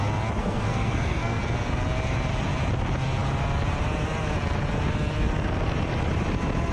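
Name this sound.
kart engine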